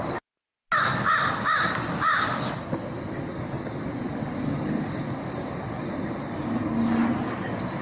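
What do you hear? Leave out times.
American crow cawing in three runs.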